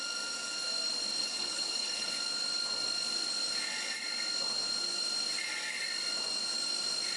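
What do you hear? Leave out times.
HAAS TL-3 CNC lathe spindle turning.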